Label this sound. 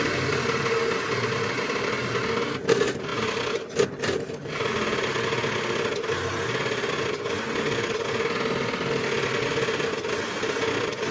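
drill press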